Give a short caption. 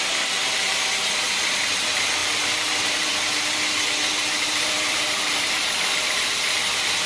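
Sawmill band saw running steadily as its blade rips lengthwise through a knotty teak log, a constant loud machine noise with a faint high whine.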